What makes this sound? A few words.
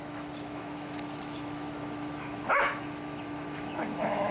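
dog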